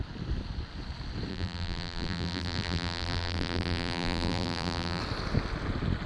Sound effects > Vehicles
tampere car4
automobile, car, vehicle